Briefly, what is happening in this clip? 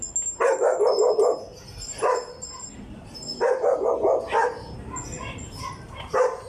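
A dog barking repeatedly, in single barks and quick runs of several, with short pauses between.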